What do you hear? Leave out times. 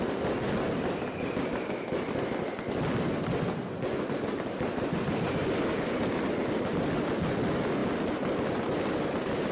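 Firecrackers going off in a dense, continuous crackle of rapid bangs.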